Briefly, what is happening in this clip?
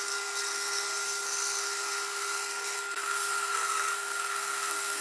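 Bench band saw running with a steady whine while its blade cuts curves through a pine board.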